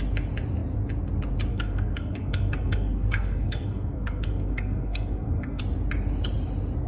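A series of sharp, irregular clicks, about four a second, that stop about six seconds in.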